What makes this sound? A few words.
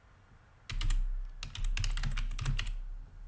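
keyboard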